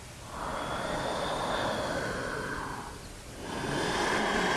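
A woman breathing slowly and deeply: two long breaths, one after the other, each swelling and fading over about two and a half seconds.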